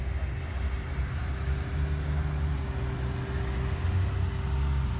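Ferrari 458 Italia's V8 running at a steady low idle, with no revving, as the car creeps slowly through the parking lot.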